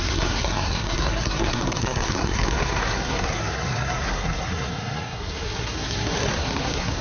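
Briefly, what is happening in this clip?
English Electric Class 37 diesel locomotive under power pulling its train past.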